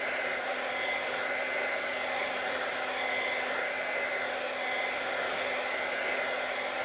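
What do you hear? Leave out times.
Hand-held hair dryer switched on and running steadily over wet acrylic paint to dry it: an even rush of air with a steady high whine and a low hum.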